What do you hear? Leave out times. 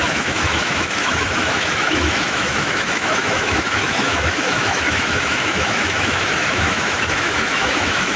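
Small mountain creek tumbling over rocks and little waterfalls: a steady rush and splash of water.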